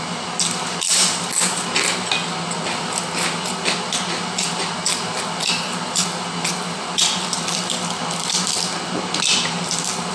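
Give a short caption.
Close-up eating sounds.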